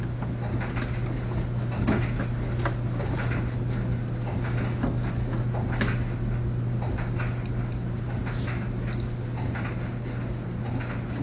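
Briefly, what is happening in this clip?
Plastic wheel-well liner of a C6 Corvette being worked loose by hand, with scattered clicks, knocks and rustles as its fasteners and plastic clips are undone, over a steady low hum.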